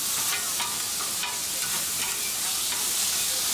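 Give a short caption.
Pork tripe sizzling and steaming on a hot flat-top griddle as it is stir-fried: a loud, steady hiss.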